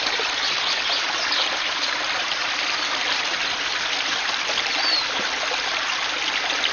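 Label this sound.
stream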